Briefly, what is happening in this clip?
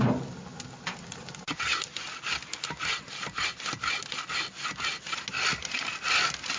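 Small wood fire of twigs crackling and popping in an open-doored steel wood stove.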